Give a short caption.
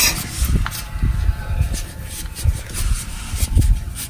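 Hands working the rim of a JL Audio 15-inch subwoofer grille, bending its edge inward so it will press-fit over the sub: uneven rubbing and handling noise of fingers on the metal mesh and rim.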